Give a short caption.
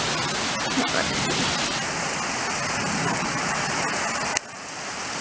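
Heavy rain pouring down in a thunderstorm, a steady loud hiss of rain.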